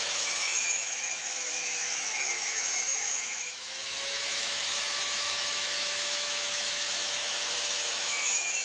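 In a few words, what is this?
angle grinder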